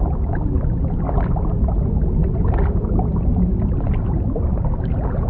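Muffled underwater water ambience: a steady low rumble of moving water with faint bubbling and crackling, dull and cut off above the middle range.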